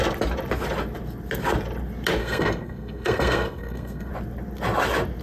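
A wooden spatula stirring thick polenta in a stainless steel saucepan, knocking against the pan's sides at irregular intervals, with a softer scrape near the end.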